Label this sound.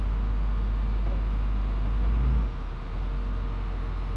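wheel loader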